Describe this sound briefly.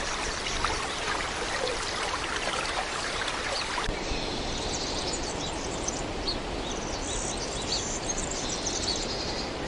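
Nature ambience.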